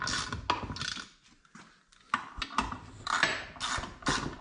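Hand socket ratchet clicking in quick short strokes as it runs down the housing bolts on a rebuilt ATV rear differential, with a pause of about a second shortly after it starts.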